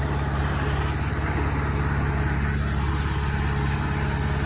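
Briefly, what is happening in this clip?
Heavy construction machine's diesel engine running steadily at an even speed, a deep, constant drone.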